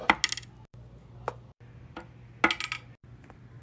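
Small hard-wax beads dropping into an empty aluminium wax-warmer pot, clinking and pinging off the metal in three short groups, over a faint low hum.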